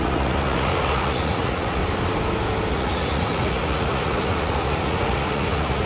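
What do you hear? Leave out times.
Airbus A380-800's Rolls-Royce Trent 900 jet engines running at low taxi thrust: a steady, even roar.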